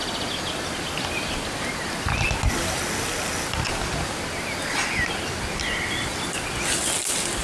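Outdoor background hiss with faint bird chirps, a short trill at the start and a few calls in the second half. A low thump with clicks comes between one and a half and two and a half seconds in, and a sharp click near the end is the loudest sound.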